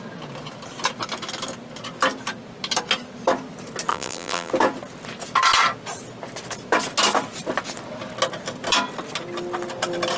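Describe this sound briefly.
Irregular clicks, clacks and wooden knocks as one-handed bar clamps are released and pulled off glued wooden workbench leg frames and the frames are shifted and stood up.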